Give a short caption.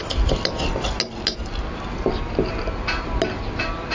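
Glass jar of chili oil handled.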